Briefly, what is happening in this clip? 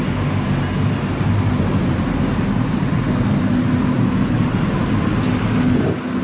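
Madrid Metro train running through an underground station: a steady rumble of wheels on rail with a steady hum from the train's motors.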